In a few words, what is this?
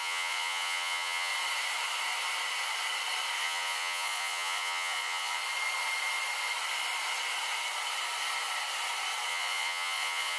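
hair dryer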